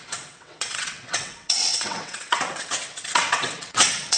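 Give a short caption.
Torque wrench ratcheting and clicking on a truck wheel's lug nuts as they are torqued to 100 foot-pounds, with metal clinks of the socket: a run of irregular, sharp metallic clicks and short rattles.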